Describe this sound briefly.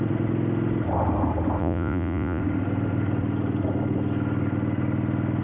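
1965 Harley-Davidson XLCH Sportster's Ironhead V-twin running under way, its note breaking off and settling at a new pitch several times as the rider shifts or rolls the throttle. This engine is known for a clacking valvetrain, a wheezing intake and an unidentified rattle.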